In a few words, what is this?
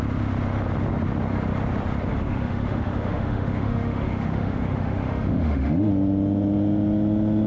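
motorcycle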